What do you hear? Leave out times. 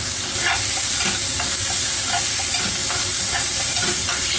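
Vegetables and meat sizzling steadily as they are stir-fried in a frying pan, with a wooden spatula scraping and tapping against the pan in frequent short clicks.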